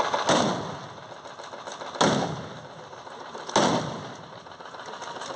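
Three blank rifle shots, about a second and a half apart, each trailing off in a short echo.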